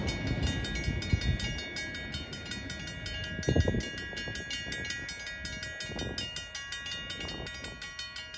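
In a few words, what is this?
crossing bell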